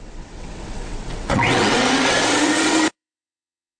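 A silkscreen exposure unit starting up about one and a half seconds in: its vacuum pump spins up with a rising whine over a loud, rushing hiss. The sound cuts off suddenly a second and a half later.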